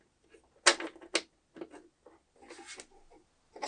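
Small clicks and knocks of a hold-down clamp, its bolt and star knob being tightened and handled on a CNC spoil board, with two sharper clicks about a second in.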